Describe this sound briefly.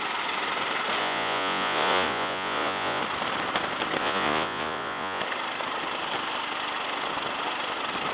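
Honda-powered go-kart engine running hard with wind rushing over the onboard microphone.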